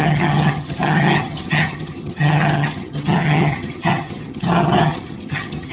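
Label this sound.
dog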